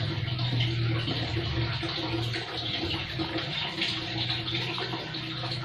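Steady low hum and hiss of room background noise, with a few faint small ticks.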